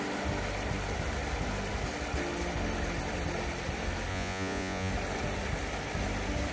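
River water rushing and splashing steadily over a small drop and through shallow riffles.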